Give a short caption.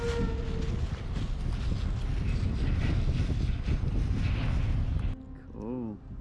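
Footsteps crunching on loose gravel ballast, with wind rumbling on the microphone.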